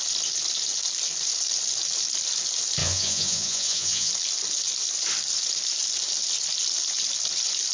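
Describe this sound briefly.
Coated fish pieces deep-frying in hot oil in an iron karahi: a steady sizzle with fine crackling and spitting.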